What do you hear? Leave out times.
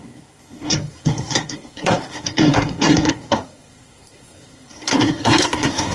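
Irregular small clicks, taps and scrapes of hands fitting the starter cable's terminal and threading a nut onto a terminal stud of a riding mower's starter solenoid.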